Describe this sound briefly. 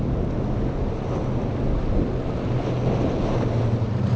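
Powerboat engines running at speed through rough water, with the wash and splash of breaking waves.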